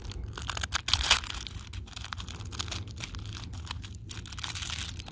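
Red paper wrapping of a firecracker pack crinkling and tearing as it is opened by hand, with scattered crackles and a louder rip a little under one and a half seconds in.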